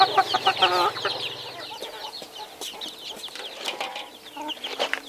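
Free-range chickens clucking and calling, over a steady run of short, high, falling chirps.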